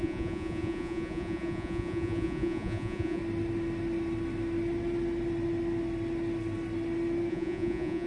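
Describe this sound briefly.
Self-propelled crop sprayer running as it drives across a field, heard from inside the cab: a steady engine drone with one constant tone held over it.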